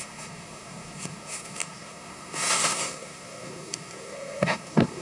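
Knife cutting a lime in half by hand, with small handling noises: a few sharp clicks, a short hiss about two seconds in, and two louder clicks near the end.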